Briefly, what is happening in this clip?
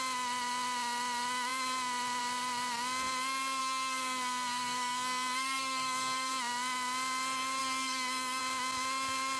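Lawn mower running steadily, a high buzzing whine whose pitch wavers slightly.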